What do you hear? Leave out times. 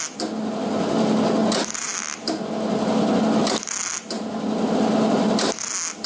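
MIG welder crackling as it lays a row of short welds along a lap seam in thin auto-body sheet steel, run at a low setting.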